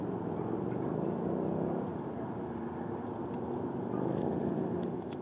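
Steady low rumble of distant engines, with a few faint high ticks in the second half.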